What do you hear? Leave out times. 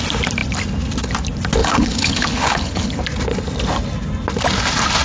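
Soft sand-cement chunks crumbled by hand into a basin of water: gritty crumbling and irregular sharp crackles, with crumbs dropping into the water and sloshing as the hands work the wet sand.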